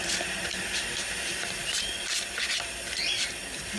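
Tarot cards being handled and shuffled: a scatter of faint, light clicks and taps of card on card.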